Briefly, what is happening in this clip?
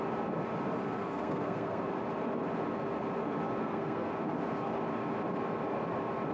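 Interior running noise of a JR East 205-series electric multiple unit, heard in motor car MoHa 205-612: a steady rumble of wheels on rails with a few steady humming tones over it. The train is running at an even speed.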